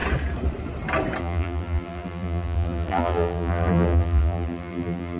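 Heavy diesel engines of a crawler crane and a long-reach excavator running steadily as they lower a sunken excavator onto the bank. Several metallic clanks and scrapes sound over the engine drone, the loudest around three to four seconds in.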